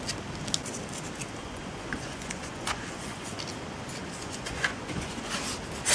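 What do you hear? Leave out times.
Small handling sounds of jute twine and craft tools on a work table: scattered light clicks and taps.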